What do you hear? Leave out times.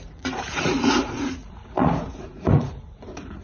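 Tissue paper crinkling and cardboard packaging sliding and scraping as a watch box is unpacked by hand.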